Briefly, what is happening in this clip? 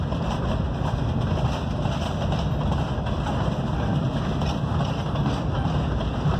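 Empty freight cars, hopper cars and boxcars, rolling past on steel wheels: a steady noise of wheels running on the rails.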